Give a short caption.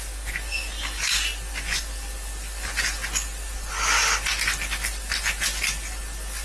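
Computer keyboard typing: irregular key clicks over a steady low hum.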